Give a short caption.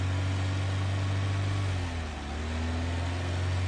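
Car engine running steadily.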